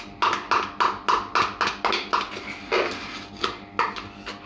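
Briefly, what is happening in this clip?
Kitchen utensil clicking and scraping against containers and a stainless steel tray as dollops of soft white topping are spooned onto kebab meat.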